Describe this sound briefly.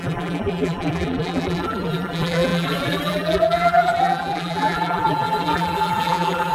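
An electric train's traction motors whining as it accelerates, over the steady rumble of the train running.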